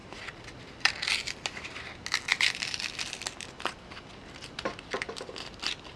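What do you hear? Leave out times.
Thin white card backing crinkling and tearing as a black Lego minifigure cape is peeled out of it.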